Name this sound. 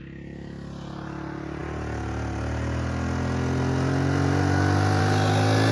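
ATV engine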